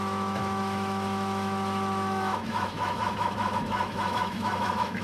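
Pump of a Londinium LR lever espresso machine running for preinfusion set to 4 bar, a steady hum. About two and a half seconds in, the hum turns rougher and wavering as water runs quickly through the already-used puck.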